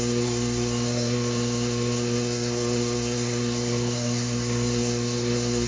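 Steady electrical mains hum with a layer of hiss on the recording's audio track, unchanging throughout, with nothing else heard.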